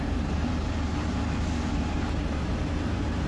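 Steady low machinery hum with an even hiss over it, unchanging throughout, with no distinct clicks or events.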